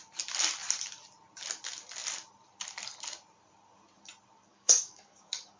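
Paper food wrapper crinkling in several short bursts as a chicken burger is handled and picked apart, then a sharp click about five seconds in and a smaller one just after.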